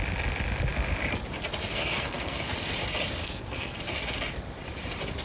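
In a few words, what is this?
rustling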